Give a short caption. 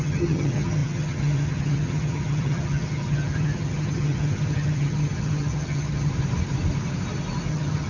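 Interior noise of a moving bus.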